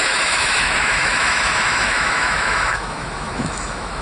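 A box mod vape with a 1.2-ohm 28-gauge coil in a rebuildable dripping atomizer being drawn on hard: a steady hiss of air and vapour pulled through the firing coil for about three seconds, then it stops.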